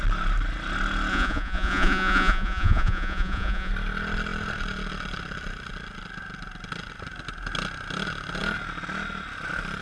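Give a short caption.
Pit bike engine running under throttle while the bike is ridden over bumpy grass, with a heavy low rumble throughout.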